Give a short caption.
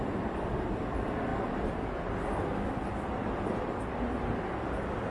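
City street ambience: a steady low rumble of traffic and urban noise.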